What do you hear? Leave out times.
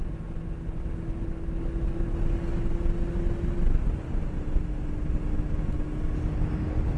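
Honda CBR600 inline-four engine running at a steady cruising speed, heard from inside the rider's helmet under heavy wind rumble.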